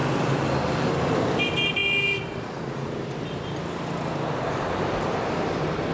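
Steady road traffic noise, with a vehicle horn honking once for under a second about one and a half seconds in.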